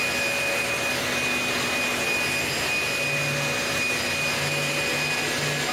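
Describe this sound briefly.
Corded electric leaf blowers running steadily as they blow rainwater off wet asphalt: a constant rush of air with a steady high whine.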